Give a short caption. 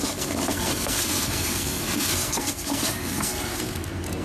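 Rice being scooped from a plastic storage bin: clicks and knocks of the plastic container and its lid.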